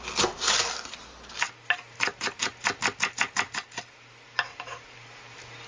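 Kitchen knife chopping a green onion on a wooden cutting board: a quick, even run of about fifteen chops at roughly six a second, followed by one more knock.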